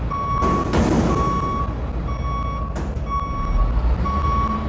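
A truck's reversing alarm beeping about once a second, each beep about half a second long, over a low engine rumble. A burst of hiss rises about a second in and a sharp knock comes about three seconds in.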